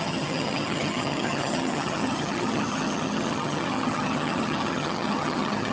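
00 gauge model Stroudley Terrier 0-6-0 tank locomotive running steadily, its electric motor whirring with a low hum as it hauls a rake of four-wheel wagons rolling over the track.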